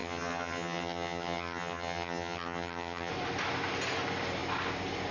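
Steady, pitched hum of workshop machinery running throughout, with irregular light clicks and knocks of tools being handled on the motorcycle.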